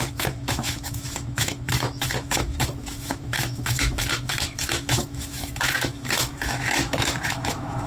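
A new deck of Tough Luck oracle cards shuffled by hand: a quick, irregular run of card flicks and slaps, with a few louder slaps about six to seven seconds in.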